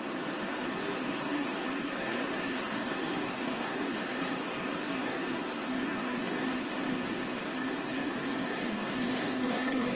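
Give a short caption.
Wasino TH-10 CNC turning center running, its right-side spindle turning.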